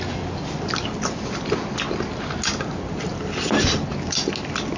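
Mouth sounds of eating spicy sauce-coated breaded fried chicken up close: biting and chewing, with irregular wet smacks and clicks, a few louder ones past the middle.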